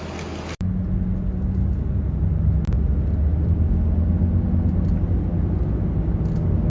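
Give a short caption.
Steady low hum of workshop machinery with a couple of sharp knocks and a few short high beeps.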